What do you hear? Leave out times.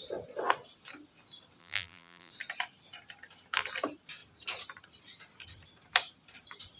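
Irregular sharp clicks and taps from a plastic number-plate holder and plate being handled and pressed into place.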